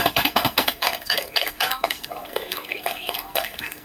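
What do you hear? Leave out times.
Wire whisk beating leche flan custard mixture of eggs and milk in a mixing bowl.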